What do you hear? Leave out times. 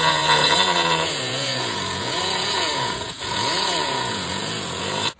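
Small handheld grinder with a cutoff wheel cutting the lip off an aluminum Recaro seat side bracket.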